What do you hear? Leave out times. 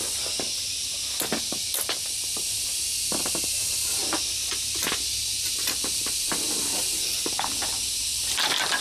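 Machete splitting and shaving a thin bamboo strip.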